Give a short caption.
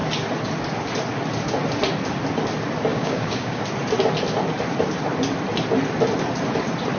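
Steady rain falling on an empty city street, with a constant hiss and many separate drops ticking and splashing on hard surfaces.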